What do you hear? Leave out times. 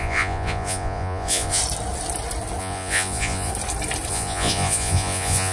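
An egg frying in oil in a non-stick pan: a steady sizzle with scattered crackles and pops.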